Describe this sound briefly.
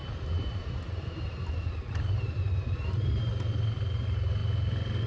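1996 Yamaha XV750 Virago's air-cooled V-twin engine running while ridden, rising and falling in pitch, with a few pops from the exhaust because the engine was not warmed up long enough.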